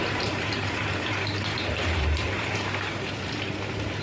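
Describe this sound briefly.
Spinach purée sizzling in a stainless steel pot while being stirred with a wooden spoon, with a few sharp knocks of utensils against the pot over a steady low hum.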